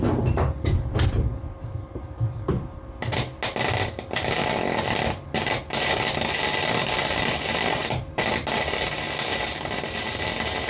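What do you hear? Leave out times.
Flux-core wire-feed welding arc crackling.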